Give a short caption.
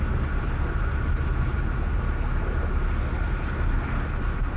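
Steady road noise of a car travelling at highway speed, heard from inside the cabin: a constant low rumble of tyres and engine with a faint steady hum above it.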